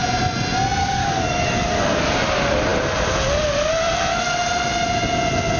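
Motors and propellers of a radio-controlled camera aircraft, heard from on board: a steady whine over a rushing noise. The whine's pitch sags about two and a half seconds in and climbs back a second or so later.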